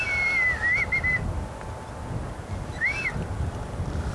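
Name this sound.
whistle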